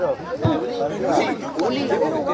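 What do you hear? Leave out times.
Several people talking at once close by, an overlapping chatter of voices in Spanish.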